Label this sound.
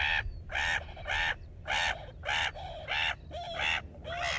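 gull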